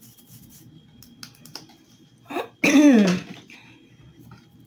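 A woman's brief wordless vocal sound, falling in pitch, about three seconds in. Before it, faint light clicks of a fork stirring batter in a plastic bowl.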